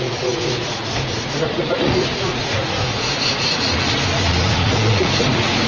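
Sponge scrubbing a metal pot in a stainless-steel sink: a steady rubbing and swishing. Near the end come a few loud knocks as the pot strikes the sink.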